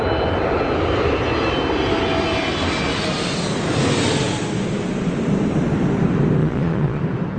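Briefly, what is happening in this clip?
Twin-engine jet airliner flying low overhead on approach.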